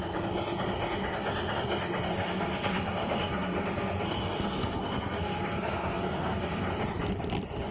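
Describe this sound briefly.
G-gauge model train rolling along garden track, heard from a camera riding on the train: a steady rumble of metal wheels on rails with motor hum.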